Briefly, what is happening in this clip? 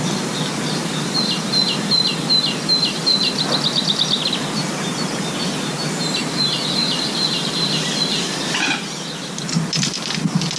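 Small songbirds singing in repeated quick phrases over steady outdoor background noise.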